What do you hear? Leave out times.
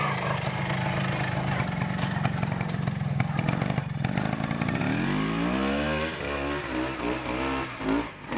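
Vintage trial motorcycle engine running at low revs.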